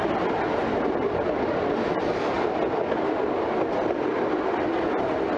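A work train running slowly along freshly laid, not-yet-ballasted track: steady running noise from the train and its wheels on the rails, with a few faint clicks.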